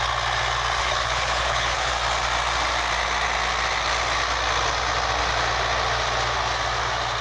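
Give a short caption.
Ursus C-360 tractor's four-cylinder diesel engine running steadily under load while pulling a plough through the soil.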